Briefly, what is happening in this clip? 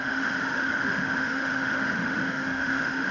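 Jet ski engine running at a steady speed: a constant drone with a high whine, both holding one pitch with no revving.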